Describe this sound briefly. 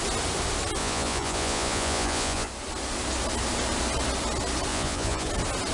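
Hurricane wind gusting through palm fronds and trees with heavy rain, a loud steady rush with a low rumble of wind buffeting the microphone.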